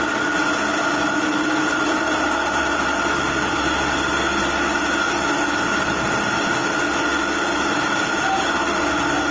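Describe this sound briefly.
Motorised hospital operating table's drive running with a steady hum as the tabletop tilts.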